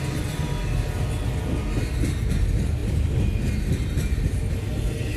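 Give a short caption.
Double-stack intermodal container cars of a freight train rolling past.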